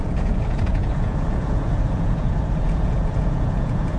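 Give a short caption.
Steady low drone of a semi truck's engine and road noise heard inside the cab while cruising on the highway.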